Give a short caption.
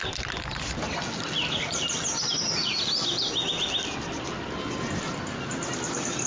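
Birds chirping and singing outdoors throughout.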